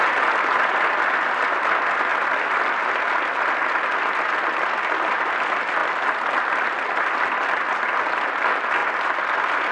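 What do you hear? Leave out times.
A large audience applauding. The applause starts suddenly as the sung aria ends and stays steady.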